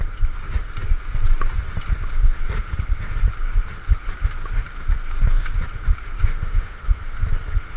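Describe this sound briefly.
Mountain bike rolling fast over a rough forest singletrack: a constant low rumble of trail vibration and wind on the microphone, with scattered clicks and knocks from the bike over roots and rocks.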